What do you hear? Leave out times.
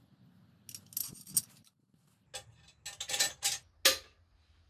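Metal clinks and clanks from tools and parts being handled, in irregular clusters of sharp hits.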